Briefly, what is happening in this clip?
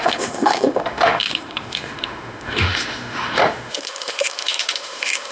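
Small metal engine parts and fasteners clicking and clinking as they are handled and fitted by hand, in short, irregular taps and knocks.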